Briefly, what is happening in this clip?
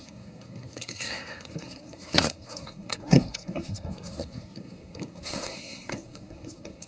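A bunch of car keys jangling and clicking as a newly cut key for a 2014 Honda Accord is put into the door lock and worked at the door handle. There are scattered short clicks.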